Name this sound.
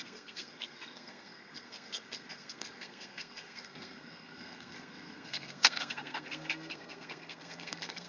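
dog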